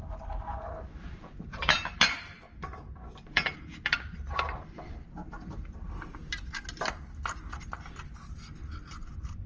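Handling clatter as a headlight is worked in its metal headlight bucket and small metal parts are picked up and fitted: sharp clicks and knocks, the loudest two about one and a half seconds in, and a quicker run of light ticks a little past halfway.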